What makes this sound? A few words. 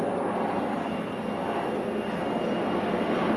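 jet airliner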